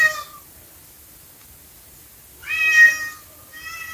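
A domestic cat meowing three times: a short meow at the start, then two longer meows close together later on. A sharp click comes during the last one.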